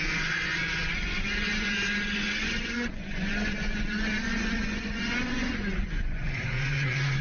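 Radio-controlled model car's motor heard from a camera mounted on the car, running hard with its pitch climbing and dropping a few times as the throttle is worked.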